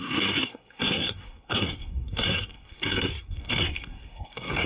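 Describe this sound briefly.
A pick digging into stony, gravelly ground.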